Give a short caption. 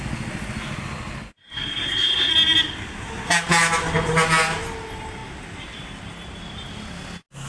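Buses passing close at speed in road traffic, with steady engine and tyre noise.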